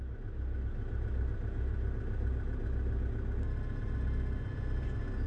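Farm tractor engine running steadily, heard from inside the cab as a low, pulsing rumble. A thin whine joins about three and a half seconds in.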